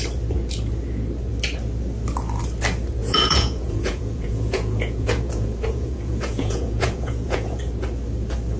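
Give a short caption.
A person chewing food with open-mouthed lip-smacking: a run of small wet clicks.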